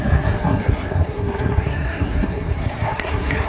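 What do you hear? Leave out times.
Outdoor crowd ambience: wind rumbling on the microphone under the voices of spectators.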